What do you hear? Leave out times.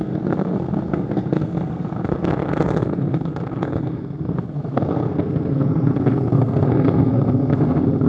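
Delta IV Medium+ rocket's RS-68A main engine and four solid rocket boosters heard from miles away after liftoff: a deep rumble full of crackle.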